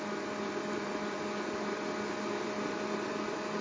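Electric stand mixer running steadily, its motor whirring without a break as it beats cake batter.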